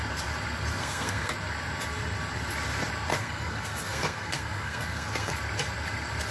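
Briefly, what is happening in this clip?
Cement brick (concrete block) making machine running with a steady low drone, with sharp metallic clanks at irregular intervals from the steel feed box and mould.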